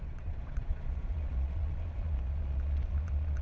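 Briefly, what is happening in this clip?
Cab interior of a Toyota HJ47 Land Cruiser Troop Carrier under way on a gravel road: its 2H straight-six diesel and the road noise make a steady low drone.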